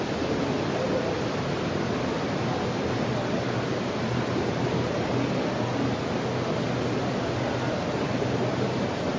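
Steady rush of flowing water, an even hiss and roar that holds at one level throughout.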